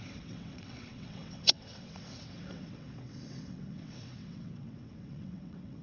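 Steady low electric hum of a bass boat's trolling motor, with one sharp click a little under two seconds in.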